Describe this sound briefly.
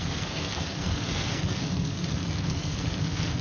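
Heavy rain hitting a moving car's roof and windshield, heard from inside the cabin, over the car's steady road noise.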